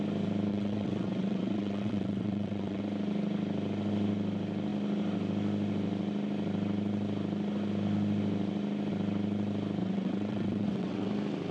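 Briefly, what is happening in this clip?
A cruise boat's engine running, heard from on board.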